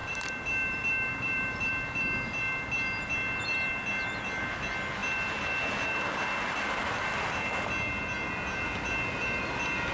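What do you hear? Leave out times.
Railroad crossing warning bells ringing steadily as a SACRT light rail train passes through the crossing.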